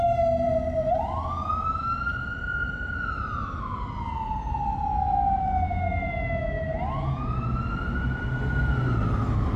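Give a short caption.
Fire department siren on a slow wail.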